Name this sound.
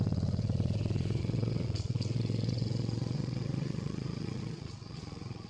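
engine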